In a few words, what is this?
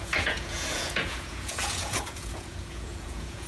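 wood handling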